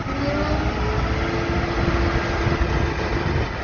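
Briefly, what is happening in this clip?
Diesel engine of a telehandler running steadily.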